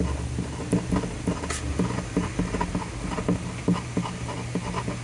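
A pen nib scratching faintly on a paper card while writing letters, many short strokes in quick succession.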